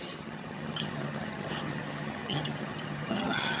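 A glass soda bottle's crown cap being pried off with a bottle opener: a light click, a brief hiss of escaping carbonation, then a sharp metallic clink.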